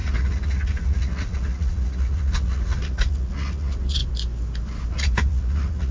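Sparse small clicks and light scraping as small screws and plastic suspension parts are handled, over a steady low hum.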